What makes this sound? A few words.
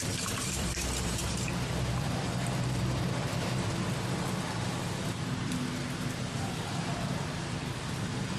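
whisk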